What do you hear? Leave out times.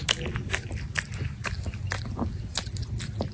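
Pomeranian dog licking peanut butter off a plastic bag: many quick wet licking and smacking clicks.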